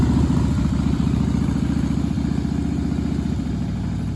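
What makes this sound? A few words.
motorcycle engine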